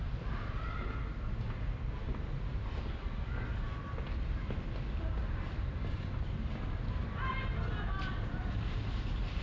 mettmann, orthsgasse, schritte
schritte auf stufen in enger altertümlicher gasse
- soundmap nrw
project: social ambiences/ listen to the people - in & outdoor nearfield recordings